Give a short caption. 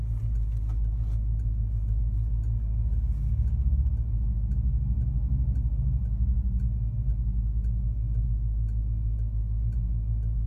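Fox-body Ford Mustang's 5.0 V8 idling, heard from inside the cabin, with a steady ticking like a turn-signal flasher.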